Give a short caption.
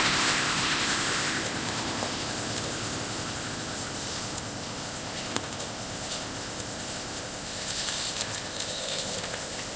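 Steady hiss of sleet falling, with a few faint ticks.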